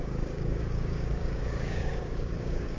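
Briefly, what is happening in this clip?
Motorcycle engine running steadily at cruising speed, a low drone with wind rushing over the microphone.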